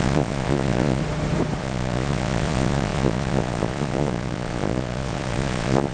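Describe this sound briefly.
Steady low engine drone from a moored fishing boat and its deck crane machinery.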